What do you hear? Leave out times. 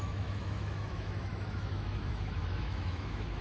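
Street traffic: a steady low engine hum with road noise from passing vehicles.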